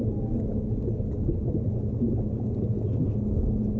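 Wind buffeting the microphone as a steady low rumble, with a faint hum running underneath.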